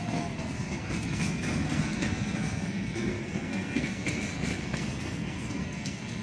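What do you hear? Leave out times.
Norfolk Southern freight train's cars rolling past close by: a steady rumble of steel wheels on rail with repeated clicks over the rail joints, and faint high wheel squeals at times.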